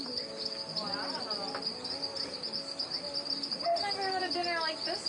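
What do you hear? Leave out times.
Night insects chirring in a steady, high, continuous trill, with a few lower calls rising and falling in pitch.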